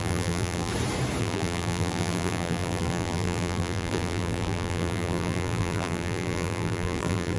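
Chicken pieces frying with spices in oil in a frying pan, a steady sizzle, while a spatula stirs them and lightly knocks against the pan a few times.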